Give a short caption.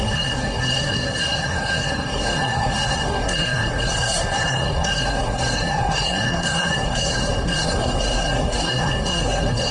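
ALCO diesel switcher locomotive running steadily as it rolls slowly along the track.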